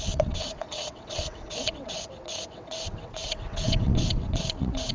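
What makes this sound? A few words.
aerosol can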